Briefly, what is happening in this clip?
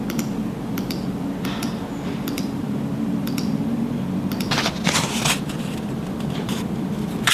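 Paper dollar bills rustling and crinkling as they are handled and laid on a desk.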